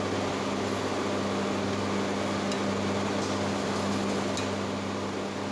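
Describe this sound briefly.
Steady mechanical hum of a running motor or fan.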